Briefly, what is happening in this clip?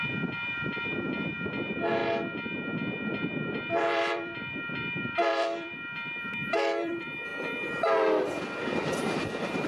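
Railroad crossing bell ringing rapidly and steadily as the approaching Amtrak Pacific Surfliner rumbles closer.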